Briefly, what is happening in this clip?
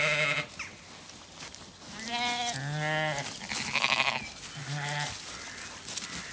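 Zwartbles sheep and lambs bleating.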